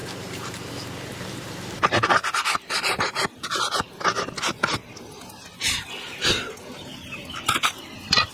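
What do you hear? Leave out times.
Wooden hand plane shaving a round wooden rod.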